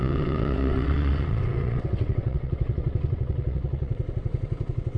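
Motorcycle engine running, its pitch rising gently for the first second or so, then settling about two seconds in into a steady, evenly pulsing beat.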